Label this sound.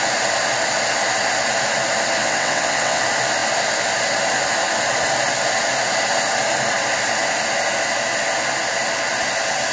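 electric duster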